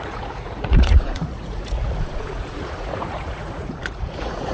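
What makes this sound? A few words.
waves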